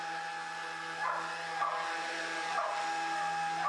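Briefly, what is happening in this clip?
A dog barks repeatedly in runs of several barks, the loudest sound, over the steady whine of a Blade 180 CFX RC helicopter's electric motor and rotor blades. The whine sweeps up and down in pitch a couple of times.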